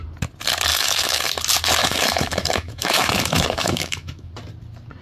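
Rustling and sliding of baseball trading cards being handled and shuffled by hand, with louder rustles about two and three seconds in.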